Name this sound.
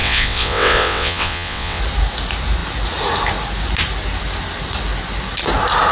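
lock pick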